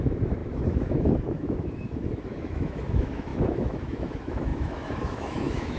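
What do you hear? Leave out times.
Road traffic passing: cars and a double-decker bus driving by on a wet road, a steady noise with low rumble and a few louder swells as vehicles go past.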